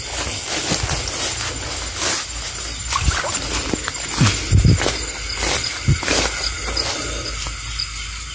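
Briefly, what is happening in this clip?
Crickets and other night insects chirping in a steady, rapid pulse, over footsteps and rustling through brush and leaves.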